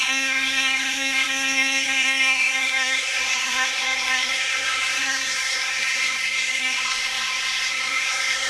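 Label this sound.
model engine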